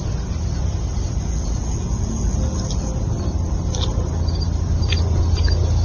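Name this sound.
insect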